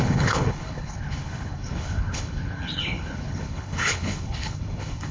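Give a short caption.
Hand work with concrete tools: scattered knocks and scrapes of a trowel and a metal bucket.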